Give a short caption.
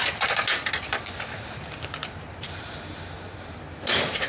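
A door being opened, with a run of clicks and rattles.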